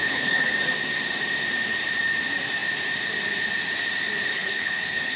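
F-14 Tomcat's jet engines running loud and steady, a high whine held at one pitch over a dense rushing roar.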